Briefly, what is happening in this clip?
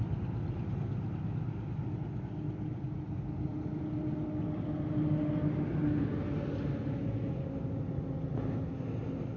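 Road traffic passing close by on a highway.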